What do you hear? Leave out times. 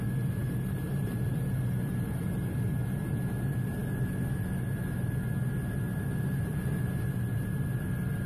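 Helicopter heard from on board: a loud, steady drone of rotor and engine with a constant high whine over it, unchanging throughout.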